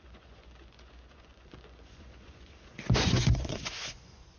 Soundscapes > Nature
rain in car (3)
Was in my car after work and recorded the sounds of the rain hitting from the inside
car, field-recording, nature, rain, rainstorm, storm, thunder, thunderstorm